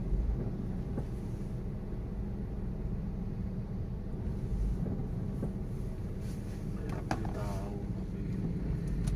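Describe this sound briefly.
Steady low rumble of a car idling, heard from inside the cabin.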